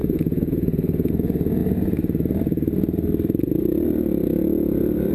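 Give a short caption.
Motocross dirt bike engine heard from the rider's helmet while riding a track, its pitch climbing and dropping over and over as the throttle is opened and closed through the corners and straights.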